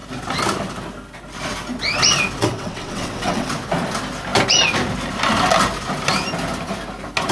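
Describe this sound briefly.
Caged canaries giving short, rising chirp calls again and again, with wing flutters and small clicks from the birds moving about the wire cage.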